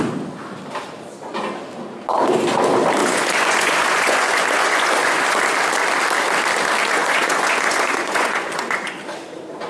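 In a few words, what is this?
crowd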